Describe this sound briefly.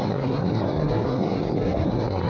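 Engine of a small wooden passenger boat running steadily while under way: a constant, even drone with a rushing hiss over it.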